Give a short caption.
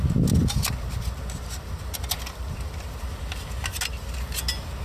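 Thin perforated metal stove panels clicking and tapping against each other as they are slotted together by hand.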